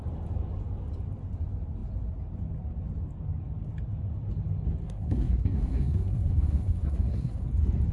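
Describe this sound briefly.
Cabin noise inside a moving single-deck bus.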